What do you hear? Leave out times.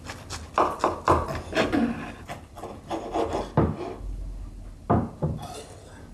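A knife cuts through a baked cake and scrapes and taps on a wooden board, with knocks and clinks of plates and cutlery.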